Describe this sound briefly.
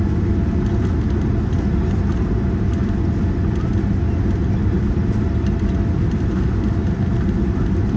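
Cabin noise inside a Boeing 787 during take-off: a loud, steady rumble of the jet engines at high thrust, with a faint constant hum running through it.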